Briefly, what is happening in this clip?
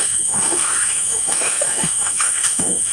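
Wooden spatula stirring thick gooseberry pickle masala in a metal pan: soft, irregular scrapes and knocks. Under them runs a steady high-pitched drone.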